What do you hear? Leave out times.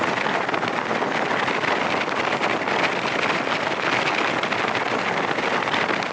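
Steady rushing noise of a vehicle travelling on the road, with wind on the microphone.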